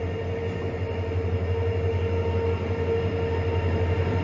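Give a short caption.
Indian Railways passenger train pulling slowly into the platform, its coaches rumbling past with a steady high squeal as it slows to a stop.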